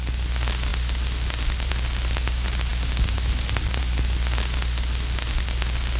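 Static: a steady hiss over a low electrical hum, with scattered crackles all through. It starts suddenly out of silence.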